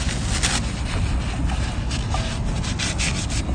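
Kitchen paper rubbing against a scooter's wheel rim in a few short wiping strokes, wiping off glass cleaner, over a steady low rumble.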